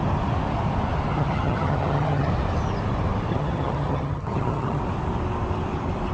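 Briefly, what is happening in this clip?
Steady rumbling wind noise on the microphone at a riverbank, with a few faint, short, high chirps of small birds now and then.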